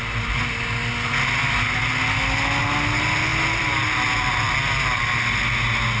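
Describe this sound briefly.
Honda CBR600 inline-four engine heard from an onboard camera through a circuit lap, its pitch falling as it slows and rising again as it accelerates several times, under heavy wind rush on the microphone.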